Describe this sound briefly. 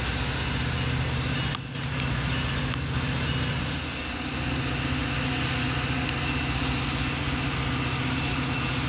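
EMD F40PH diesel-electric locomotive approaching at the head of a commuter train, its engine drone growing steadily louder as it nears. A grade-crossing bell rings high above it.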